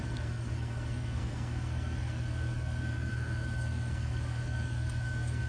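Case IH combine running steadily while harvesting soybeans, heard from inside the cab: a steady low engine drone with a thin, steady high whine over it.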